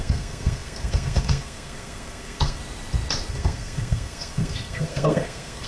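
Typing on a computer keyboard: irregular runs of short keystroke clicks.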